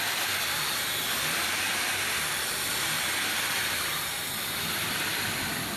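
1999 Honda V6 engine idling steadily under the open hood, with an even hiss over it.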